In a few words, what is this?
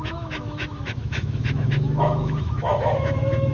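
dog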